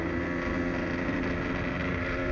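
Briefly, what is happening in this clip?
Yamaha RX-King's two-stroke single-cylinder engine running steadily while the motorcycle is ridden along a road, its pitch shifting a few times as the throttle or gear changes.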